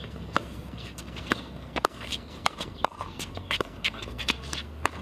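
Pickleball rally: a hollow plastic ball popping off paddles in a quick run of sharp pops, roughly one every half second to a second, with sneakers shuffling on the hard court.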